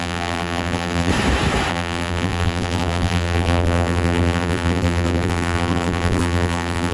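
Kubota ER460 rice combine harvester running steadily while cutting and threshing standing rice, a dense mechanical drone, with wind buffeting the microphone.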